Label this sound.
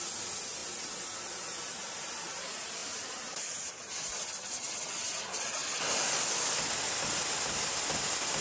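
torch flame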